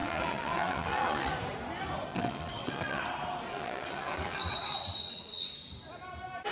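Basketball game sound in a gym: a ball bouncing on the hardwood and players' and spectators' voices echoing in the hall, with a high shrill tone lasting under a second about four and a half seconds in. The sound changes abruptly near the end.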